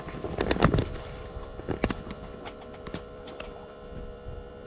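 Scattered clicks and knocks of hands and gear being handled at the gyrocopter cockpit, the loudest about a second in, over a faint steady hum.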